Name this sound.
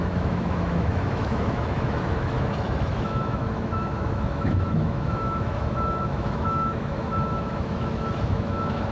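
reversing alarm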